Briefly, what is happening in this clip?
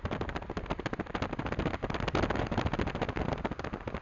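Car travelling at speed on a highway.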